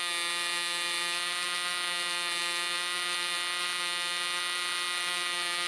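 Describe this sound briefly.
SAM 35 special-edition 0.5 cc two-stroke model diesel engine running steadily at about 10,000 rpm, a high, even buzz that holds one pitch. The brand-new engine is on its first run, with its mixture backed off slightly rich.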